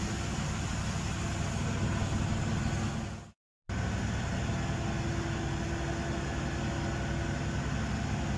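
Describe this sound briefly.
Engine running steadily at idle, with a steady hum over a dense noise.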